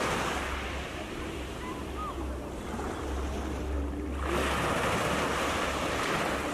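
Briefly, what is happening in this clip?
Sea water heard underwater in the shallows, muffled, with irregular sloshing knocks and clicks.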